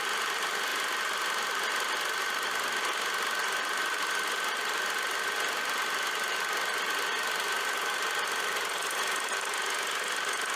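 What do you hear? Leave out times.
Film projector running: a steady mechanical whir with a constant high-pitched tone, unchanging throughout.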